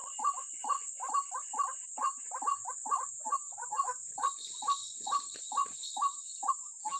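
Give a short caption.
White-breasted waterhen (ruak-ruak) call.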